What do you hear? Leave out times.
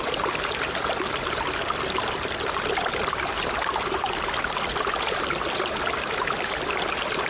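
Steady rushing sound of running water.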